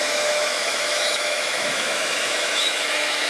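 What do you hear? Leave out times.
CNC wood router's spindle running steadily at high speed, its carving bit cutting a floral relief into a wooden panel: a constant whine of several fixed tones over the rasping hiss of the cut.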